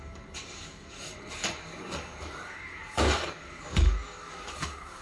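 Mortar being mixed by hand in a pan: scattered scrapes and clicks of the mixing tool, with a sharp knock about two and a half seconds in and a duller thump just after.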